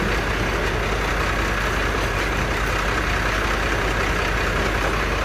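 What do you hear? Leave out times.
Daewoo BH120F coach's diesel engine idling steadily.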